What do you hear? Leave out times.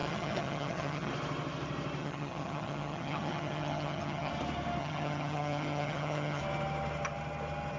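Deutz-Fahr Agrotron 6165 tractor's six-cylinder diesel engine working steadily under load while ploughing, pulling a three-furrow reversible plough with a furrow press.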